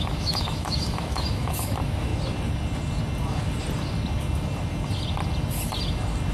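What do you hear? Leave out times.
Hoofbeats of a horse trotting and cantering on arena sand: irregular soft clicks and thuds.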